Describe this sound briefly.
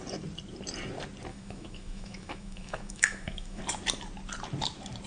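Close-miked chewing of wine gums: irregular wet mouth clicks and smacks as the chewy gummy sweets are worked between the teeth.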